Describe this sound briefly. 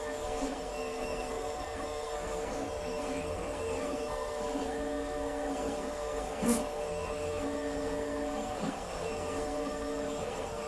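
Alfawise U10 3D printer running a print: its stepper motors whine in short tones that change pitch with each move of the print head, over the steady hum of the hotend cooling fan.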